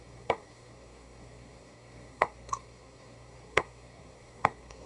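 Stylus tapping the touchscreen of an Apple Newton MessagePad 120: four short, sharp taps a second or two apart, over a faint steady hum.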